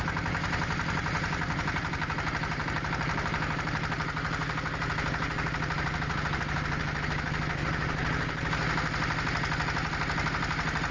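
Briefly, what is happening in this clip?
Motorboat engine running steadily with a fast, even chugging that does not change pace.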